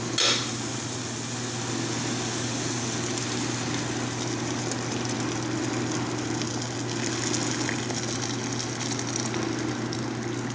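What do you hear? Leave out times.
Chicken simmering in broth in a stainless steel pot, a steady boiling sound over a low hum.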